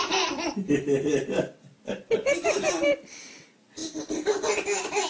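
A baby laughing in three bouts, ticklish laughter at a cat licking its bare toes, with an adult laughing along.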